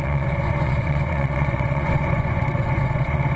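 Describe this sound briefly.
Kawasaki Concours 14's inline-four engine running steadily under way, heard from the rider's position.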